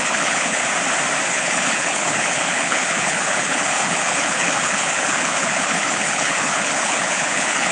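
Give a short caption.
Small tiered garden waterfall splashing steadily down rocks into a pool: an even, unbroken hiss of falling water, bright and high with little deep rumble.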